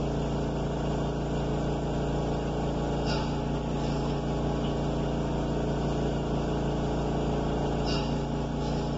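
Steady low electrical hum with several even tones. Faint clicks about three and a half seconds in and again near the end, from the small jog switch of a NanoVNA being pressed.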